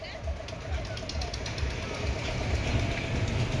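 Fairground spinning ride's machinery running at low speed: a steady low rumble with a faint, fast, even clatter. The ride is in its slow opening turns, not yet brought up to speed.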